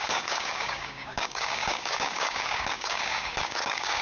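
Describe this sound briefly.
Several pistols firing at once on a range: about twenty sharp shots from different shooters, at uneven, sometimes overlapping intervals.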